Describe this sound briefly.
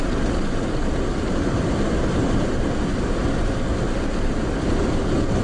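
A car driving at a steady speed: a continuous rumble of road, tyre and engine noise, strongest in the low range.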